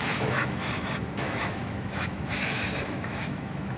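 Aerosol brake cleaner sprayed through a straw onto a front brake caliper bracket in about eight short hissing bursts, to clean the brake pad seat. The bursts stop about three and a half seconds in. A steady low hum runs underneath.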